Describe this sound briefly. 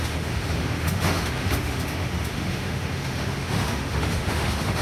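2009 Scania N230UD double-decker bus, heard from inside: its five-cylinder diesel engine running under way with road noise, the engine note rising and falling through the gears. A few bursts of hiss break in.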